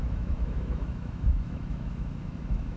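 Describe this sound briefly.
Aerial firework shell bursting.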